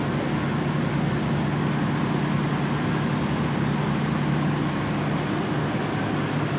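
Intercity coach's diesel engine idling close by, a steady hum that does not change.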